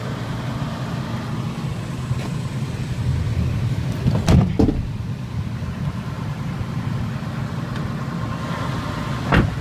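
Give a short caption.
Steady low hum with a few sharp knocks.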